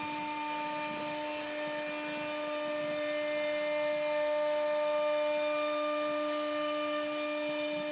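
CNC router spindle running steadily with a constant whine while its bit cuts a groove in a wooden board, with a rough cutting noise underneath.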